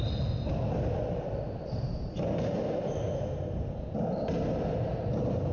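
Squash ball being struck by rackets and hitting the walls and floor in a rally, with short high squeaks of court shoes on the wooden floor, in a large echoing hall.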